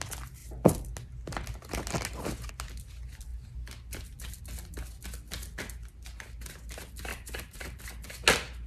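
Tarot cards being shuffled by hand: a quiet, irregular run of soft flicks and slides of card against card, with two sharper clicks, one about half a second in and one near the end.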